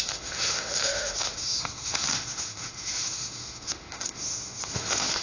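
Origami paper being folded and pressed flat by hand: soft rustling with scattered crisp crackles, the loudest about halfway through and again near the end.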